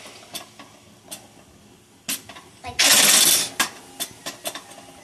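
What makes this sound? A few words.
hook setter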